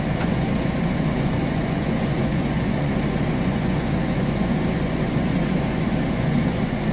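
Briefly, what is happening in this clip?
JCB telehandler's diesel engine idling with a steady, even low drone.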